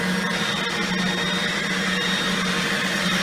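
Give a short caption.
iRobot Roomba robot vacuum running, a steady motor hum with a high whine and scattered light clicks as it drives across the wooden floor.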